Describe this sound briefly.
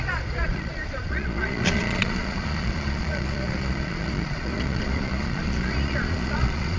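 ATV engine running and revving as it pushes through a flooded mud hole, its pitch rising and falling.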